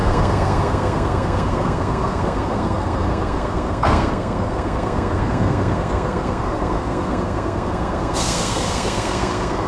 Stalos, Crete, morning bell
morning church bell